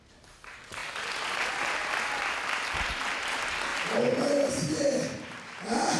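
Audience clapping steadily after a brief lull. A voice speaks over the applause from about four seconds in.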